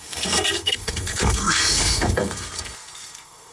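Handling noise from work on an old gas pipe: rustling and scraping with a few knocks and one sharp click about half a second in. It stops briefly near the end, then a sudden knock comes at the very end.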